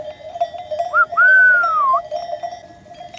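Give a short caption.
Bells on a grazing sheep flock ringing steadily.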